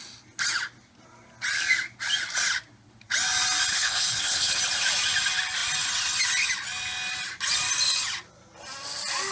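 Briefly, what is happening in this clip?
Huina 580 RC excavator's small electric gear motors whining in repeated stop-start bursts as it tracks forward and swings and lowers its boom and bucket. The pitch shifts with each move.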